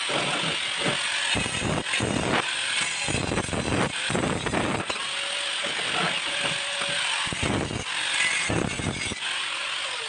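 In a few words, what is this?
angle grinder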